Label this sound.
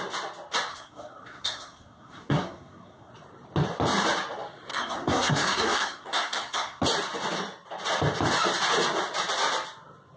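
punching bag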